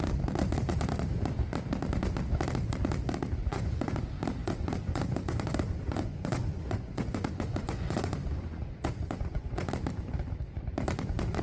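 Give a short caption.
Fireworks display.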